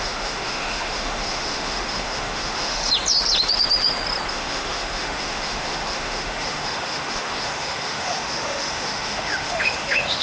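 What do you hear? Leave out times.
Insects chirping: a steady, evenly paced high chirp throughout.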